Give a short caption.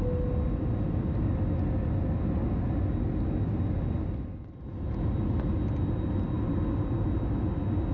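Cabin noise of a jet airliner climbing after take-off, heard from a window seat over the wing.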